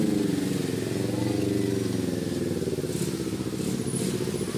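A motor vehicle engine running close by, a loud steady hum whose pitch drifts slightly.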